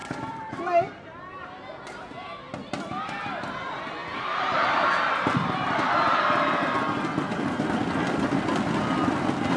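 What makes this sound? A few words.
crowd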